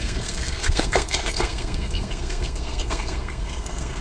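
Water pouring in a thin stream into a plastic Magic Bullet blender cup over mint leaves: a steady trickle with small splashes.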